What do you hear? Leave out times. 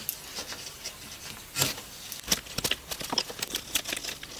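Carving gouge paring maple by hand: faint, irregular small scrapes and clicks as chips come away from the wire slot.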